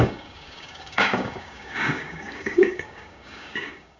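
Two sharp knocks about a second apart, with quiet laughter in between.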